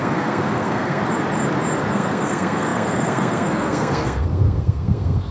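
Outdoor ambience: a steady rushing hiss with a faint run of quick, high chirps, typical of insects, through the middle. A little past three and a half seconds in it cuts to a lower, uneven rumble.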